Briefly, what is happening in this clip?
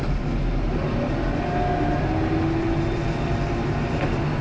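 Kubota M7060 tractor's four-cylinder diesel engine running steadily under load while it drives and pushes snow, heard from inside the cab, with faint whines that rise and fall a few times.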